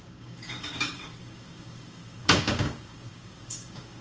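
Kitchen clatter of cookware and dishes being handled: a few light clicks and scrapes, then a loud clattering knock about two and a half seconds in and a small click near the end.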